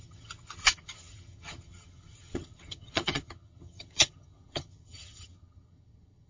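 Vehicle engine idling with a steady low hum, while car doors are shut with a series of sharp clacks and thuds between about a half and four and a half seconds in, two of them much louder than the rest.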